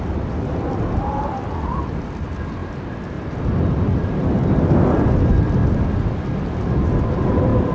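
A deep, steady rumble that swells about three and a half seconds in, with faint wavering whistle-like tones above it.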